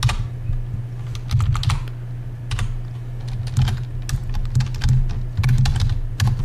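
Typing on a computer keyboard: irregular key clicks, some in quick runs, over a steady low hum.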